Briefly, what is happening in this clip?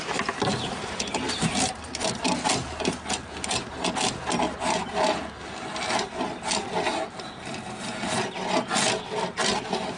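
Two-handled drawknife scraping along a round log, shaving off bark and wood in clusters of short strokes with brief pauses.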